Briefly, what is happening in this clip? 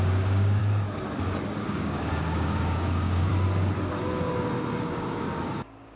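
Tractor engine running on the road, heard from inside the cab, with its low drone swelling and easing several times.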